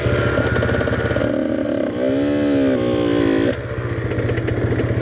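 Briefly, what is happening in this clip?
Yamaha YZ85's two-stroke dirt bike engine running at idle.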